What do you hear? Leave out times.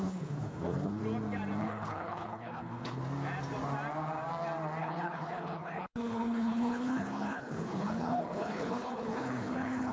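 Several folkrace cars racing, their engines revving hard, pitch climbing and falling again and again as they accelerate and shift gears.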